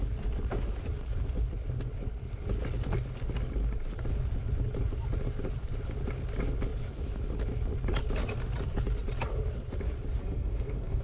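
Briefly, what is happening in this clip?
Mountain bike riding over a bumpy grass trail, heard through an action camera hard-mounted on the handlebars: a steady heavy rumble of wind and frame vibration on the microphone, with frequent sharp knocks and rattles as the bike jolts over bumps.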